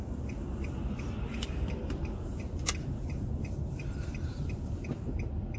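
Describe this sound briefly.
Car driving, heard from inside.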